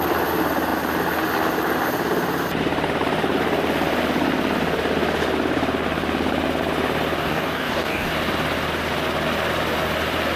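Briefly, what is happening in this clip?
Rotorcraft running steadily close by over a carrier flight deck.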